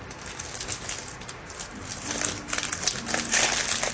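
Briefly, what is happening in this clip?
Thin clear plastic packaging crinkling and rustling as it is handled and pulled apart.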